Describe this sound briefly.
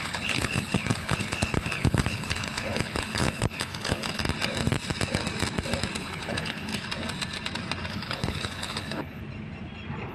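Stick (shielded metal arc) welding on steel: the electrode's arc crackles and sizzles steadily, with many sharp pops, as a bead is run.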